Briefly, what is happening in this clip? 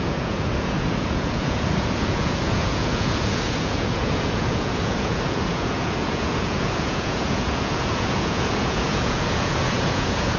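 Ocean surf breaking and washing over the rocks of a boulder jetty: a steady, unbroken rush of white water, mixed with wind on the microphone.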